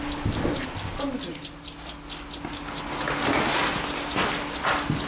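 A clock ticking steadily in a quiet room, with a few footsteps or knocks on the floor, the loudest near the end.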